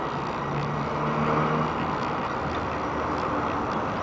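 Street traffic noise, with a vehicle engine hum that swells and fades over the first two seconds.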